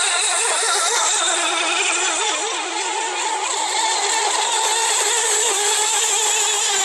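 Electric RC racing boats running flat out, their motors and propellers whining with a pitch that wavers up and down as they race.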